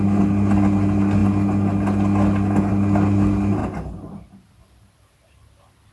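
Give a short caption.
Midea front-loading washing machine's drum motor running with a steady hum as the drum tumbles the laundry.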